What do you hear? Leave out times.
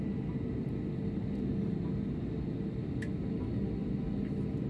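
Jet airliner taxiing, heard from inside the cabin: a steady engine drone and rumble with a constant hum that stays even throughout.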